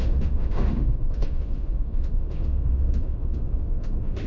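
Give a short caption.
Cab of a VDL city bus on the move: a steady low rumble from the road and drivetrain, with frequent short, irregular clicks and rattles from the bus's interior fittings.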